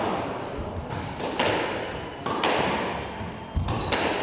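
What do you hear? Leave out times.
Squash rally.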